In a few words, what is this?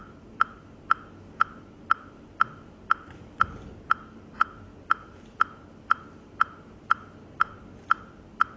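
percussion click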